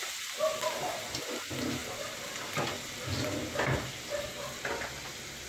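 Chopped garlic, ginger and green chilli sizzling in hot butter, ghee and oil in a nonstick frying pan, with a few short scrapes and taps of a wooden spatula as it is stirred.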